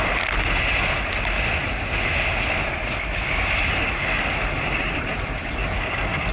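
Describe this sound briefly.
Water lapping and splashing around a kayak, with wind buffeting, heard muffled through a GoPro's waterproof housing.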